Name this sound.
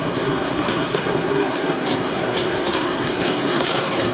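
whisk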